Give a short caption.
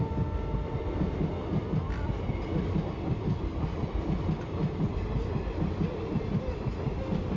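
Indian Railways passenger coaches rolling past, their wheels clattering rhythmically over the rail joints with a steady rumble.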